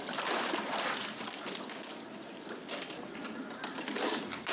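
Water splashing and dripping as rhesus macaques clamber through a shallow pool and onto rocks, in irregular sloshes, with a sharp, louder splash near the end.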